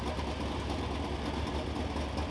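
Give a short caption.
Rough-truck race pickup's engine running steadily.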